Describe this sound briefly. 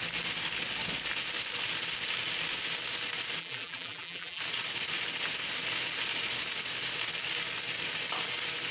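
Two New York strip steaks searing in a hot cast iron skillet: a steady sizzle with a few faint pops.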